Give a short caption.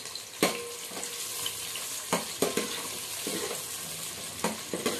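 Sliced onions sizzling in hot oil in an aluminium pot, with a spoon knocking and scraping against the pot at irregular moments as they are stirred.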